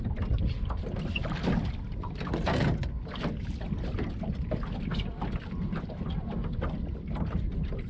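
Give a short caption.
Wind buffeting the microphone as a low, steady rumble, with irregular sharp clicks and knocks over it.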